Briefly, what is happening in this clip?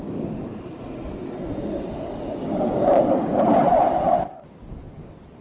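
Jet aircraft noise on an airfield apron: a low rumble with a steady high whine over it, mixed with wind on the microphone.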